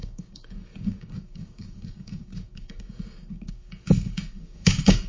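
Small screwdriver driving little machine screws into the PCB holder's metal base: a run of fine, quick clicks and scrapes, then a couple of louder knocks about four and five seconds in.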